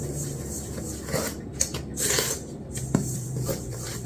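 Wooden spoon stirring dry flour with sugar and salt in a stainless steel bowl: soft, irregular scraping and rustling strokes against the metal.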